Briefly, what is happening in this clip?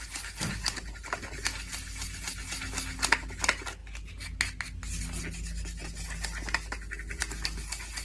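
Thin wooden stick stirring green mica and oil in a small plastic cup: faint, rapid scraping and ticking against the cup.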